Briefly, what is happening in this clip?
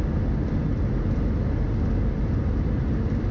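Steady in-flight cabin noise of an Airbus A320-232 airliner: a constant low rumble of engines and airflow with a faint steady hum, unchanging throughout, as the aircraft prepares to descend.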